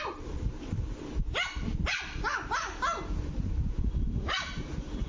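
Lhasa Apso puppy barking angrily in short, high yaps that drop in pitch. There is one yap at the start, then a quick run of about five, then two more spaced out near the end.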